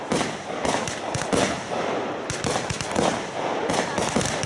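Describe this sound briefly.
Aerial fireworks going off in quick succession: a dense run of bangs and crackling.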